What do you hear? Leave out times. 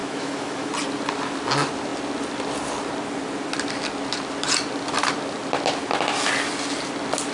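Long fingernails tapping and brushing over the stiff card pages and pop-up pieces of a pop-up book.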